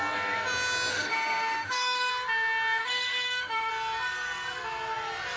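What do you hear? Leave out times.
Several fire engine sirens sounding at once.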